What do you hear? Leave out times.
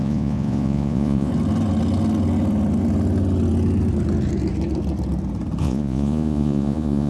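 Vintage modified race cars' engines running at low speed as the cars roll slowly past close by, the engine note rising and falling a little.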